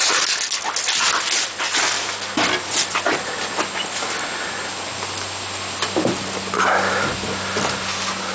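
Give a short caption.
Footsteps and scattered knocks and clicks on the stripped bus body's bare metal floor and loose debris.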